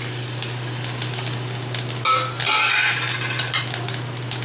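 Stainless steel bowl and pan clattering together about two seconds in, a short run of metal knocks and scraping with a brief ring, as grated coconut is tipped and tapped out into the pan. A steady low hum runs underneath.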